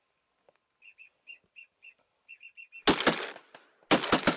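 Short high chirps repeating, then from about three seconds two quick volleys of shotgun fire, about seven shots in all, fired by several hunters at passing teal.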